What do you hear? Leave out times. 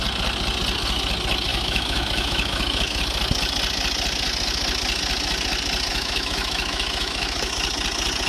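1989 Fiat 480 Special tractor's three-cylinder diesel engine idling steadily.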